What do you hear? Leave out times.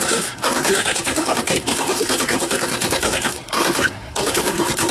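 Technical death metal guitar cover playing back.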